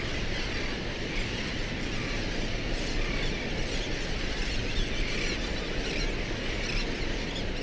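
Many short, high bird calls scattered over a steady rushing noise.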